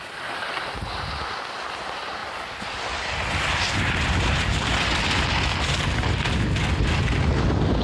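Wind rushing over the microphone of a skier going downhill, with skis hissing on packed snow. It grows louder from about two and a half seconds in.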